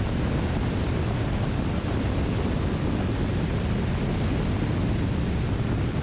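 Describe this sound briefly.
Steady road and wind noise from a car driving along a highway, with wind rushing over the microphone.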